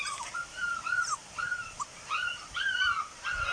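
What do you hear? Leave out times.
Young puppies whimpering and yipping in a rapid, nearly unbroken string of short high cries, many sliding down in pitch. A few sharp clicks and some low thumps are mixed in.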